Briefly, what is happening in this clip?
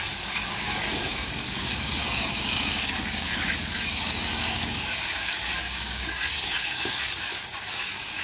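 Several hand-held power grinders sanding the old resin coating off a wooden boat's hull: a steady, hissy grinding.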